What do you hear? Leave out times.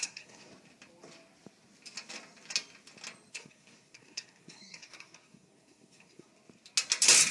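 A school locker's built-in combination dial being turned in short bursts of rapid clicking, about nine spins.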